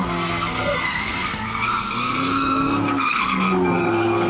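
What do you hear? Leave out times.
Car tyres screeching in a long skid while the engine revs rise and fall again and again, as in a car being spun around.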